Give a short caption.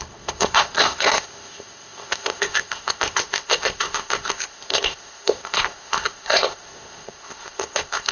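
A metal-tipped pick scratching and tapping at pressed eyeshadow powder in a plastic palette: rapid, crisp scraping clicks with a few short pauses.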